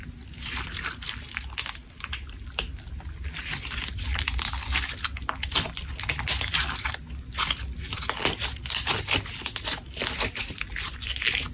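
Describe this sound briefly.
Slime being worked by hand: sticky crackling and tearing as it is stretched and pressed.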